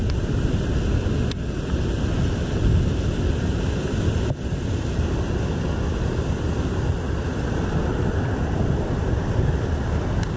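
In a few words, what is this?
spillway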